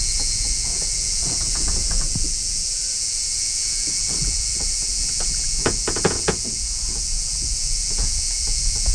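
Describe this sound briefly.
A loud, steady chorus of cicadas singing in the trees, a high-pitched buzz that swells and fades a little.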